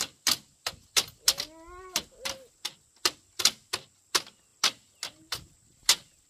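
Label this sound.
bamboo chopping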